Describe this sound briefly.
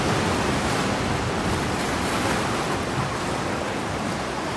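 Sea water washing and sloshing inside a sea cave.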